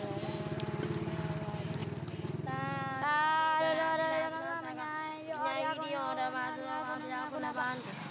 Maha Gandar Yone St, Mandalay, Myanmar (Birma) - little nuns go for alms
little nuns, orphan girls, go for alms near the big Mahagandayon monestary. people give food and money for them.